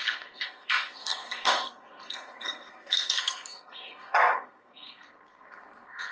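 A plastic precision screwdriver kit being opened and handled: a run of plastic clicks and clattering metal bits in the rotating bit holder, with one sharp knock about four and a half seconds in, then only a few faint ticks.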